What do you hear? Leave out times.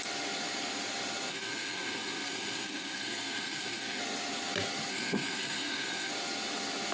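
Scattered light clicks and taps from tweezers and hands handling copper wire at a printer nozzle over a glass bed.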